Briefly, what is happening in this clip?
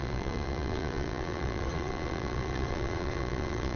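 Camera drone's motors and propellers whirring steadily, a constant hum with a few thin steady tones over a rushing hiss.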